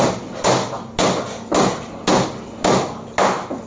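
Biscuits wrapped in a bag being bashed on a chopping board to crush them into crumbs for a pie base: steady, regular knocks, a little under two a second.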